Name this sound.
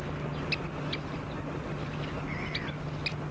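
oystercatcher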